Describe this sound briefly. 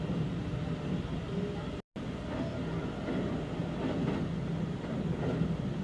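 Keikyu electric train running along the line, heard from inside its rear cab: a steady rumble of wheels on rail with occasional faint knocks.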